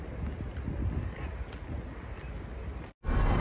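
Wind rumbling and buffeting on the camera microphone outdoors, with a gusty, uneven level. It cuts out for an instant about two and a half seconds in, then comes back louder.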